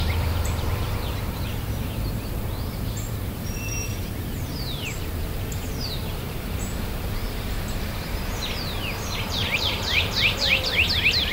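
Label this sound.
songbird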